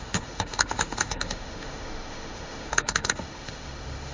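Laptop keys being typed: a quick run of about ten keystrokes in the first second and a half, then a short burst of four or five keystrokes about three seconds in.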